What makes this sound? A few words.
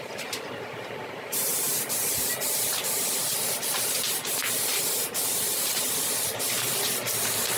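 spray can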